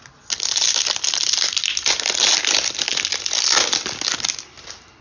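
Foil wrapper of a 2018 Optic football card pack crinkling as it is torn open by hand. The crackling starts about half a second in and stops near the end.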